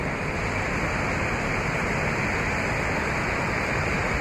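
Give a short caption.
Rushing river water.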